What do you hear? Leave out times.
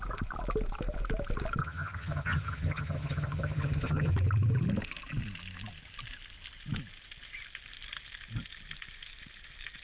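Underwater sound through a diving camera's housing: water movement and gurgling, with a faint steady whine through the first two-thirds.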